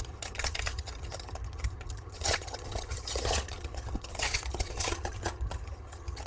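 Foil wrapper of a trading-card pack crinkling and tearing as it is ripped open by hand, with a run of sharp crackles and a few louder rips.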